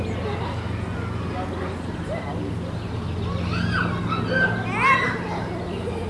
Fürstenweg, Salzburg, Österreich - Hellbrunner Park
Hellbrunner Park. Am Spielplatz.